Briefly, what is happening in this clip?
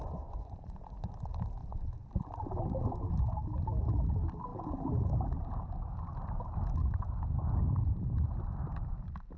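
Muffled underwater water noise: water rushing and gurgling, surging and easing irregularly as a free diver swims just below the surface.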